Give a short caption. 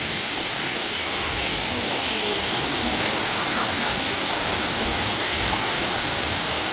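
Waterfall: a steady, even rush of falling water.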